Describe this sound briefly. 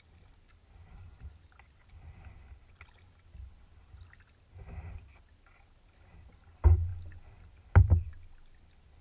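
Kayak being paddled: soft paddle strokes and water moving along the plastic hull, broken by about seven sharp, irregularly spaced knocks on the hull.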